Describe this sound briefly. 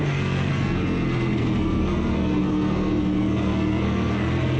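IMCA stock car's V8 engine running hard at racing speed, heard from inside the cockpit.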